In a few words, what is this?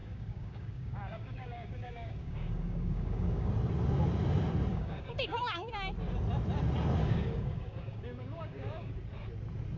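SUV engine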